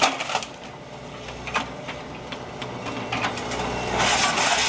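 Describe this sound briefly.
Excavator demolishing a brick house: wood and masonry crack, splinter and crash down in irregular bursts over the steady running of the excavator's engine.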